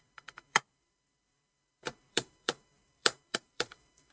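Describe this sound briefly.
Short, sharp clicks and taps from a screwdriver and a laptop battery being handled as the battery is pressed into the laptop chassis and screwed down; a few small ticks.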